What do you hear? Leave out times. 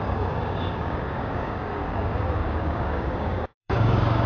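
Steady outdoor street noise of traffic and a large crowd walking along the road.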